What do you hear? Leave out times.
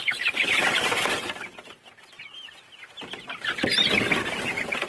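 Aseel chickens clucking and chirping in a loud, busy chorus for most of the time.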